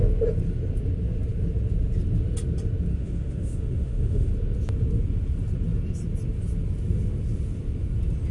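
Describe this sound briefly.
Steady low rumble of a Sapsan (Siemens Velaro) high-speed electric train running at speed, heard from inside the carriage.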